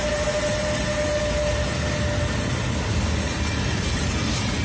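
Freight train passing close by: a Traxx E186 electric locomotive and then a rake of open box wagons, with a steady rumble and clatter of wheels on the rails. A steady whine runs over it and stops about two seconds in.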